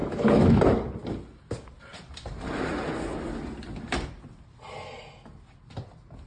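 Sliding glass patio door being opened: a few loud knocks at the start, then the door rolling along its track for a couple of seconds, ending in a sharp click.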